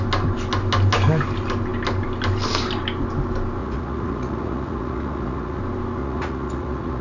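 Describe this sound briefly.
Steady low electrical hum.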